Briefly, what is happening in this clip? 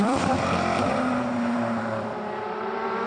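Porsche Cayman GT4 flat-six running through an aftermarket sports exhaust as the car drives past.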